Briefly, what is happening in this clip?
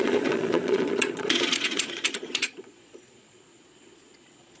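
Drill press motor running with an end mill cutting into a metal die-cast car base, the cutting noise coming and going.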